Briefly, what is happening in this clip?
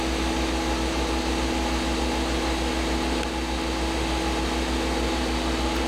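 Okuma MAB-80H horizontal machining center's spindle running steadily at high speed, about 4000 RPM: a constant hum with several held tones over a hiss.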